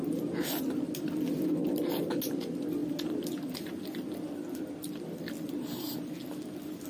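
Close-miked eating by hand: rice and fish curry squished and mixed with the fingers on the plate, with scattered soft wet clicks of chewing and mouth sounds. A steady low hum runs underneath.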